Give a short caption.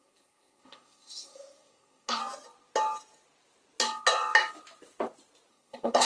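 A wooden spoon scraping and knocking inside a stainless steel saucepan as stones and milk are spooned out into soup bowls, in irregular bursts of clatter with short pauses between.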